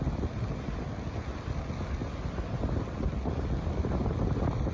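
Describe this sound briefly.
Wind buffeting the microphone.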